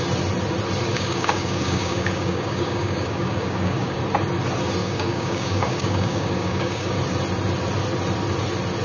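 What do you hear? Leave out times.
Chopped vegetables and leafy greens sizzling in oil in a nonstick pan while a wooden spatula stirs them, scraping the pan.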